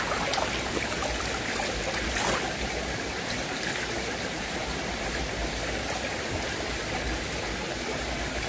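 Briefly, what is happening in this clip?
Shallow stream water running steadily over rocks.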